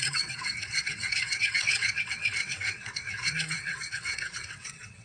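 A spoon stirring shampoo and sugar quickly in a cut-glass dish, scraping and ticking rapidly against the glass. The stirring stops shortly before the end.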